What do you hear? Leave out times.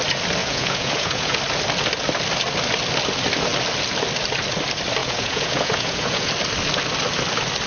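Nickel-size hail pelting down hard: a loud, steady, dense clatter of countless stones striking the ground and hard surfaces.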